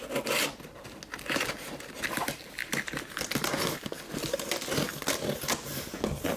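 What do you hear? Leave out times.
Cardboard shipping box being cut open with a utility knife through its packing tape and cardboard.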